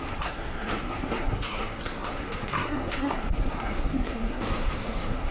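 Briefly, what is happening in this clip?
A person chewing food with the mouth open: wet lip-smacking and irregular sharp mouth clicks.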